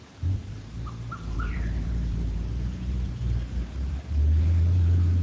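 A low rumble that comes up about half a second in and grows loudest near the end before dropping away, with a few faint short high chirps about a second in.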